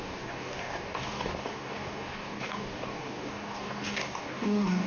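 A person chewing a mouthful of a sausage, bacon and egg burrito, with faint scattered soft clicks and crunches. A short low voiced sound comes near the end.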